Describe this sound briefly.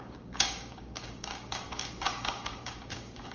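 Hand-fitting parts on a Bosch GKS 140 circular saw: hard plastic and metal parts clicking and knocking.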